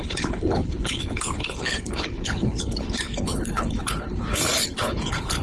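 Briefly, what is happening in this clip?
Close-miked mouth sounds of a person eating spicy braised fish.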